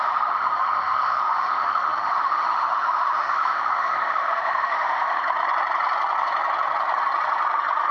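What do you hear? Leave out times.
OO gauge Class 37 model diesel locomotive running along the track onto the turntable: a steady noise from its motor and wheels on the rails.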